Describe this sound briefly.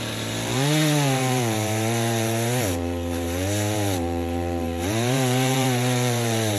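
Gas chainsaw bucking a downed tree: the engine revs up and down over and over as it is throttled into the cut.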